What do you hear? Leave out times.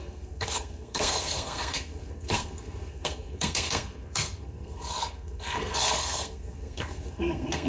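A utensil stirring and scraping potato salad in a metal cooking pot, mixing in mayonnaise, with irregular clinks and scrapes against the pot.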